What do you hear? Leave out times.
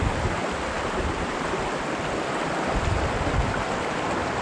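Small freestone stream running over shallow riffles, a steady rush of water.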